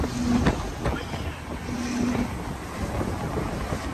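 Wind rushing past the cab window and into the microphone, over the steady low rumble of a truck's engine and tyres on the highway.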